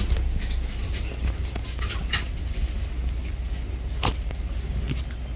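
Small dog mouthing and chewing a plush toy in its fabric bed: soft rustling and scattered small clicks, with one sharper click about three and a half seconds in, over a low steady hum.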